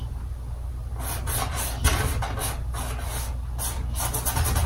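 Paintbrush loaded with paint scrubbing and dragging across a canvas in quick scratchy strokes, about four or five a second, starting about a second in, over a steady low room hum.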